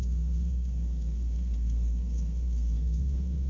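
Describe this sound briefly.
Steady low electrical-sounding hum or rumble with a few faint, scattered ticks.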